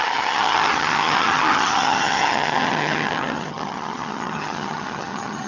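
Steady rushing road noise from a passing group of racing cyclists and race vehicles, easing a little about three and a half seconds in, with one short thump just before the end.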